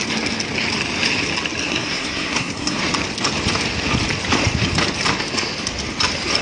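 A baby stroller rolling over a concrete sidewalk, its wheels and frame rattling over the slab joints, with the pusher's footsteps. A few sharper clacks come about four and a half seconds in and again near the end.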